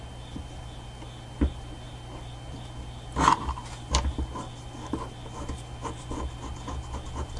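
Small metal parts of a motorcycle brake caliper clicking and knocking as they are fitted by hand: a knock about one and a half seconds in, a louder clatter about halfway, then a run of light ticks. A steady low hum runs underneath.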